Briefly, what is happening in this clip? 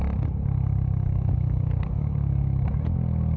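Royal Enfield Classic 350's single-cylinder engine and exhaust running on the move, the low exhaust note shifting up and down in pitch several times.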